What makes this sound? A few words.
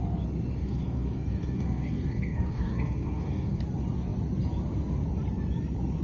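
baby monkey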